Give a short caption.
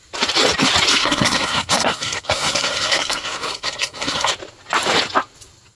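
Handling noise of potting a pineapple crown: its stiff leaves and a soft plastic nursery pot rustle and crinkle against gloved hands as the crown is set into the soil. Sporadic rustles and small clicks.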